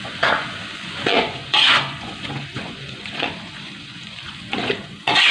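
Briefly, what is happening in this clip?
Metal spatula scraping and knocking against a wok while stirring a thick chili sauce with chicken and squid, over a faint sizzle. The strokes come irregularly.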